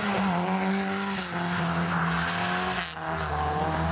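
A drifting car's engine held at high revs, its pitch wavering slightly as the car slides on snow. A short sharp click cuts through about three seconds in.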